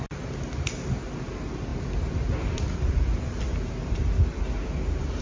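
A few faint, soft clicks from small objects being handled, a cotton swab and a medicine bottle worked by hand, over quiet room tone.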